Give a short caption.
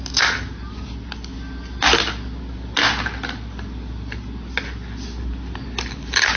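Plastic toy cutting set being handled: a plastic toy knife and toy vegetable pieces tapping and clacking on a plastic cutting board and being set into a plastic basket. The sound is sharp, short plastic clicks and knocks at irregular intervals, about fifteen loud ones.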